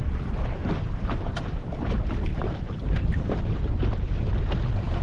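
Wind buffeting the microphone on an aluminium boat in choppy water, with frequent short slaps and knocks of chop against the hull.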